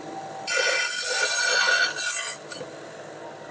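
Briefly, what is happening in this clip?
Electric abrasive power tool grinding on steel: a high motor whine with a gritty hiss, in long passes broken by short gaps.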